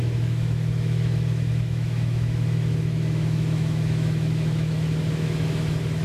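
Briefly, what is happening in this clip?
Twin piston engines and propellers of a Beechcraft Baron heard from inside the cabin in flight, a loud steady drone.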